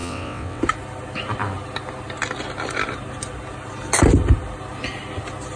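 Parts of a Makita GA5034 angle grinder being handled during reassembly: a few faint clicks, then one loud, sharp knock about four seconds in as the grinder's housing and gear head are brought together on the bench.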